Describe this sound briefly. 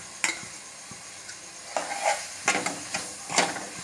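Onion-tomato masala sizzling as it fries in an aluminium pressure cooker, with a steel spoon scraping and knocking against the pan.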